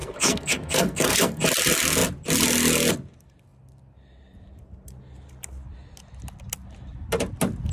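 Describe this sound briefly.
A cordless drill fitted with a socket on a swivel runs down the wing's mounting nuts. There is a spell of irregular clicking and rattling.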